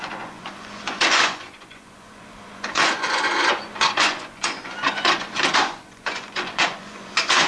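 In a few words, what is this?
clunks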